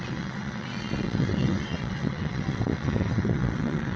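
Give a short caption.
A houseboat's engine running steadily, a low even hum under water and wind noise.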